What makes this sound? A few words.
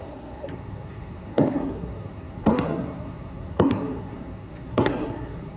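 footsteps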